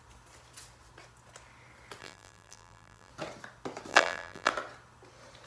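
Handling noises: faint clicks and rustles, then a short cluster of knocks and scuffs about three to four and a half seconds in, as paper cards and a worksheet are handled at a whiteboard.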